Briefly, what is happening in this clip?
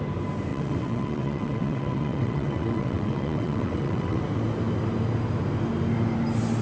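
Queensland Rail NGR electric multiple unit (unit 737) pulling into the platform and slowing to a stop, its motors and wheels running with a steady rumble and a faint whine.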